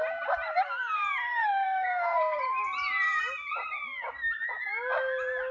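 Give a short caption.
Coyote howling and yipping.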